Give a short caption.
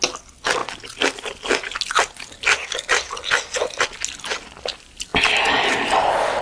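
Close-miked eating of malatang noodles and fresh coriander.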